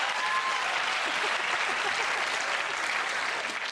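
Studio audience applauding after a joke, dying down near the end.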